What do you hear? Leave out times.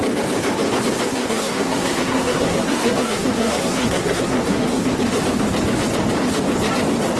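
BR Standard Class 4MT 4-6-0 steam locomotive No. 75078 running along the line: a steady, loud running noise from its wheels and motion on the track, heard from the cab side.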